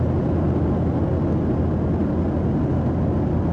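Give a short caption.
Steady cabin noise inside a Boeing 737-700 in flight: its CFM56-7B engines and the airflow make a loud, even, low drone.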